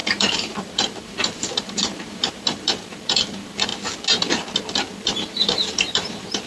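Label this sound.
hand mixing food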